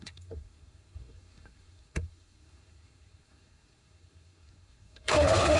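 Polaris watercraft's Ficht fuel-injected two-stroke engine being started about five seconds in: a sudden loud running sound with a steady high tone in it. Before that it is quiet apart from a single click about two seconds in.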